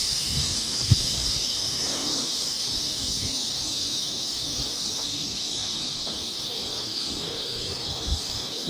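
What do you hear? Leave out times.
Timber rattlesnake rattling.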